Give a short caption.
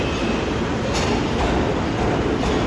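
New York City subway train running slowly through the station: a steady rumble and wheel noise.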